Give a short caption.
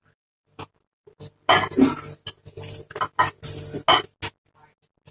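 A metal spoon clinking and scraping against a white-coated pan and a china bowl as curry is spooned out.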